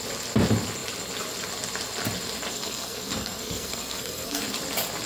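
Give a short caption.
Spicy catfish curry with Thai eggplant simmering in a wok: a steady faint bubbling hiss with several sharp pops as bubbles burst in the thickening sauce.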